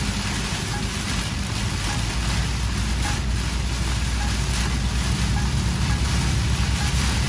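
Heavy rain hitting the windshield and cab of a moving vehicle, with a steady low engine and wet-road drone underneath.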